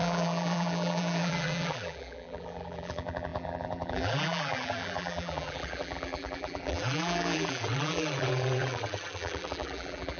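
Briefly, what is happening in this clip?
Echo CS-4510 two-stroke chainsaw cutting through logs at steady high revs.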